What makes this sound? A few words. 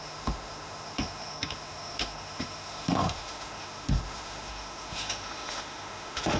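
carburettor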